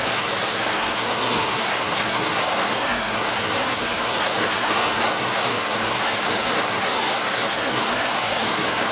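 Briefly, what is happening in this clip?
Water pouring and splashing from the buckets of a turning waterwheel with an iron rim and spokes and wooden buckets: a steady, even rush of falling water with no rhythm or knocks.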